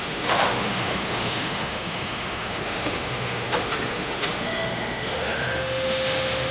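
Car assembly line noise: a steady hissing din of factory machinery, with a few sharp clicks and knocks of tools, and faint steady tones joining about five seconds in.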